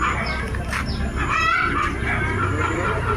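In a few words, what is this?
chicken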